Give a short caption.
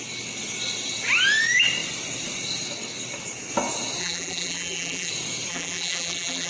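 Steady high-pitched chorus of insects.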